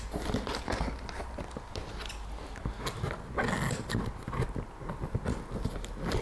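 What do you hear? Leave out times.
Packing tape on a cardboard parcel box being cut and pulled open by hand: irregular scratching, crinkling and tearing, with scattered sharp clicks.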